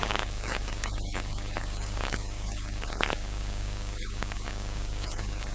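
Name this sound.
hum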